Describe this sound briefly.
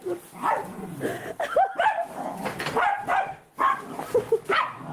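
Small dogs barking and yipping in many short, sharp bursts while they play on a beanbag dog bed.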